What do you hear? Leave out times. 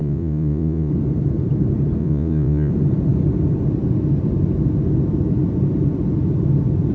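Steady in-flight cabin drone of a Boeing 757-232 during descent: engine and airflow noise, heard from a window seat over the wing.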